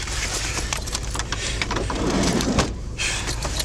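Rustling, clicks and knocks of people moving about inside a car's cabin over a steady low rumble, with a louder scraping stretch about two seconds in.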